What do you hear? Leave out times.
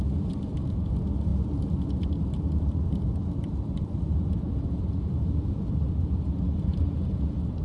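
Steady low drone of a car travelling at highway speed in heavy rain, heard from inside the cabin: tyre and road noise with engine hum, and faint scattered ticks of rain against the window.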